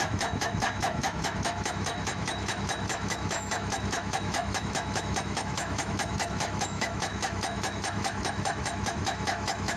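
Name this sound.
hydraulic post driver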